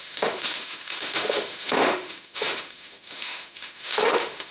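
Packing material crinkling and rustling as small paint jars are pulled out of a shipping box, in irregular rustles, loudest about two seconds in and again near the end.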